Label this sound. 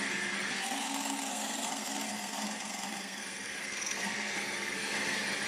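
hole saw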